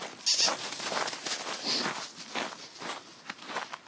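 Footsteps crunching and squeaking in snow, irregular steps about every half second, with a sharp, loud crunch about half a second in.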